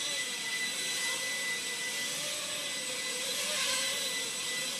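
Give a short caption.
Walkera QR Ladybird micro quadcopter in flight, its four small motors and propellers giving a steady high whine whose pitch wavers slightly as the throttle shifts.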